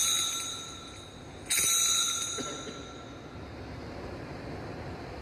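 Altar bell struck twice, about two seconds apart, each ring sharp at first and then fading away. It is rung at the elevation of the consecrated host during the Eucharistic prayer.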